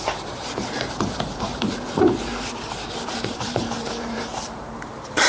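A cloth wetted with nitro thinner is rubbed and wiped over a plastic headlight lens to remove sticky residue, making small scratchy rubs and ticks. Near the end there is a brief, louder rustle as the cloth is handled.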